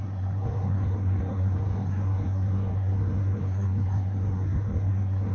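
Damas microvan's engine running steadily as it drives, heard from inside the cabin as a constant low drone that builds a little in the first half second.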